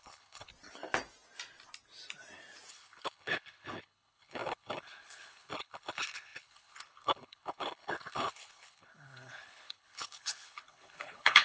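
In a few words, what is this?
sliding door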